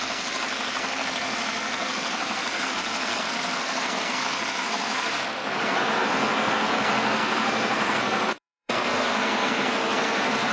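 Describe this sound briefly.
Shoe outsole stitching machine running, sewing a sole, as a steady mechanical noise.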